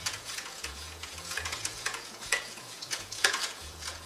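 A utensil stirring beaten egg and creamer in a plastic dish, with irregular light clicks and scrapes against the dish. A few sharper taps come in the second half.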